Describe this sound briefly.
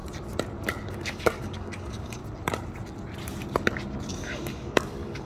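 Pickleball paddles hitting a plastic ball in a fast doubles rally.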